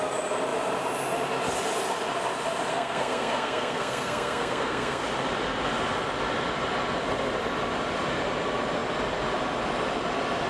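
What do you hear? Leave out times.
Kawasaki 7000-series subway trains in an underground station, one pulling out and another pulling in. Their electric traction motors whine, gliding up and down in pitch over steady wheel and rail noise.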